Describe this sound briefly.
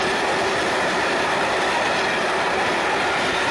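A CAF-built Class 601 dual-mode freight locomotive approaching and passing.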